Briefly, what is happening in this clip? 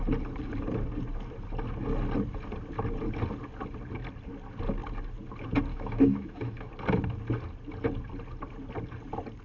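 Water slapping and washing against a Laser dinghy's hull under sail, heard through the deck with irregular knocks and thumps.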